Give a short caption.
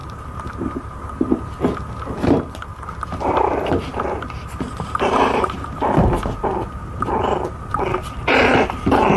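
Maltese puppy growling in many short bursts while wrestling with a ceramic dish, with a few sharp clacks of the dish against the floor.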